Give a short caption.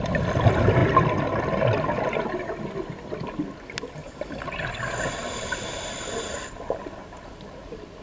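Scuba diver breathing through a regulator underwater: a hissing inhale.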